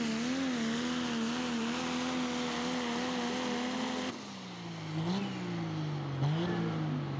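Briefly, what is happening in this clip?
Pro stock diesel pulling truck's engine held at high revs under load while dragging a weight-transfer sled.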